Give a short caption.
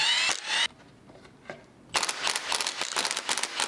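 Milwaukee cordless power tool backing out valve cover bolts on an LS V8.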